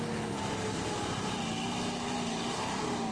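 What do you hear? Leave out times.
Mud-truck engines running hard and revving, with the pitch rising and falling.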